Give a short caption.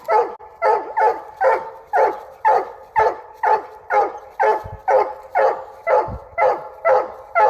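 Coonhound barking treed at a raccoon up the tree.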